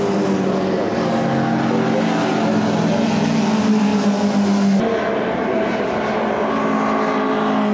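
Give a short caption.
Small historic racing saloon cars running hard at racing speed, several engines at once, their pitch sliding down and climbing again as they brake, change gear and accelerate out of corners.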